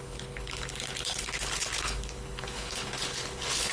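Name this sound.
plastic bag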